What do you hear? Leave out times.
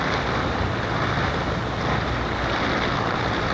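Steady wash of moving water at a lake's edge.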